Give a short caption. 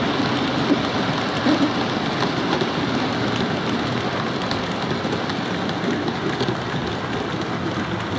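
OO-scale model freight train rolling past on the layout's track: a steady rushing rattle of many model wagon wheels on the rails.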